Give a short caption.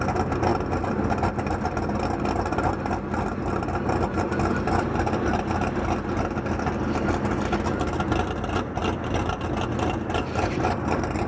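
Sherp ATV's diesel engine running steadily.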